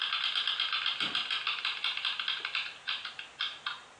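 Ticking of an online spinning name-picker wheel played on a computer. The ticks come rapidly at first, then slow and space out as the wheel comes to rest, with the last few spread apart before stopping about four seconds in.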